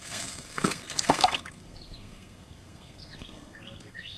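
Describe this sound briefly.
Crinkling and rustling of a plastic bag as hands work in it.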